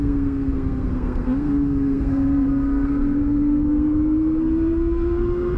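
Kawasaki motorcycle engine pulling at high revs, its pitch climbing slowly and steadily, with a brief dip about one and a half seconds in. Wind rumble sits on the microphone.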